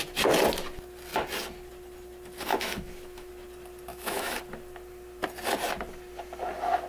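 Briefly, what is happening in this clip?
Kitchen knife dicing a white onion into small pieces on a cutting board.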